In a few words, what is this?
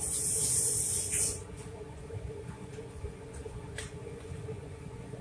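spray can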